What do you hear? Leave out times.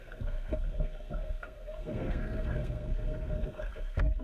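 Muffled water sound heard underwater in a pool: bubbling and sloshing with a low rumble and a steady hum, broken by scattered sharp knocks as the capsized training seat and harness are worked.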